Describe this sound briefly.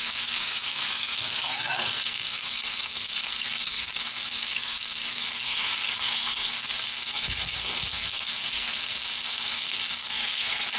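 Chicken thigh pieces sizzling steadily in hot olive oil in a metal pan, with a few short knocks as more pieces are laid in with tongs.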